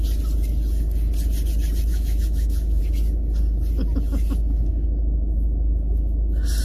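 Steady low rumble of a car heard from inside the cabin, with faint voices about four seconds in.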